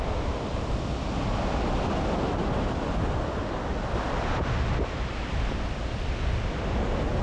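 Sea surf washing onto a sandy beach, with wind buffeting the microphone in a steady rumble.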